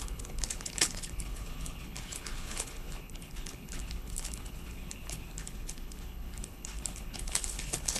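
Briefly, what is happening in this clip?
Foil trading-card pack wrappers crinkling and tearing as packs are opened, with light rustles and clicks of cards being handled.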